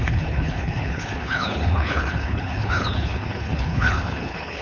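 Crow cawing five times in short, separate calls, about one every second from one and a half seconds in, over a low rumble. Faint high chirps of a small bird come in between the calls.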